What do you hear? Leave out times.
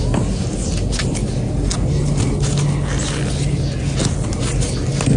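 Vinyl electrical tape being pulled off the roll and wrapped around cord wires by gloved hands, with handling rustle and a few sharp clicks.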